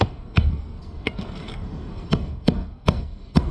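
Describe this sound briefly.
Hatchet hammer and pry bar chopping and prying at the two-layer wood roof decking to enlarge a vent hole.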